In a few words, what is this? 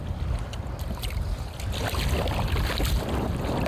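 wind and waves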